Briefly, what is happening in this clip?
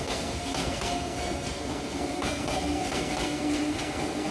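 Izukyu 2100 series 'Resort 21' electric train running past along the platform.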